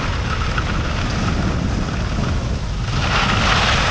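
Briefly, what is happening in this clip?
Wind rushing over a GoPro's microphone while skiing down a groomed cat track, with a steady low rumble of skis running on snow.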